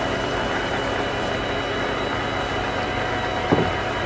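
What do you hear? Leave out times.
Vevor MX400 mini lathe running steadily with the spindle and chuck turning.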